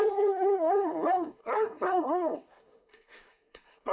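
Husky "talking": long, wavering, yodel-like howling and grumbling at its owner, demanding its late dinner. One long warbling outburst breaks into a few parts and stops, and after a short pause another begins near the end.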